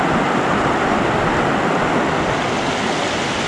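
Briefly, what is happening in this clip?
Gairland Burn, a rocky hill stream, rushing and splashing over boulders in a steady, unbroken wash of water.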